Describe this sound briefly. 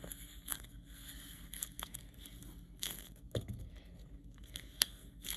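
Homemade fidget toys being handled: faint, irregular crinkling and crackling with scattered sharp clicks, over a steady low hum.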